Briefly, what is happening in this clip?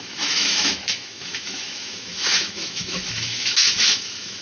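Dog panting and sniffing: short, irregular breathy puffs with a few light clicks in between.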